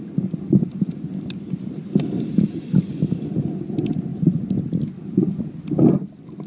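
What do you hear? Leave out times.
Muffled underwater rumbling picked up by a phone's microphone sealed inside a waterproof case as it is moved through the water, with a few sharper knocks against the case.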